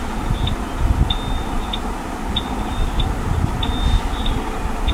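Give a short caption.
Steady low rumbling background noise with a fluttering, wind-like buffeting, carried over a video call's audio.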